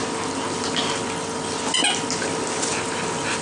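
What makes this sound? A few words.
puppy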